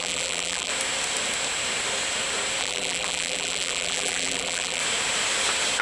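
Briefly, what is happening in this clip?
Steady faint hiss.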